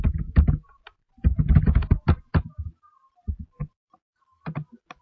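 Typing on a computer keyboard: two quick runs of keystrokes, then a few single clicks spaced apart.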